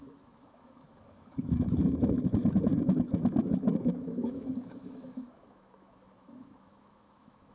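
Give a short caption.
A scuba diver breathing through a regulator underwater.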